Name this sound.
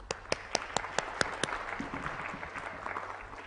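applause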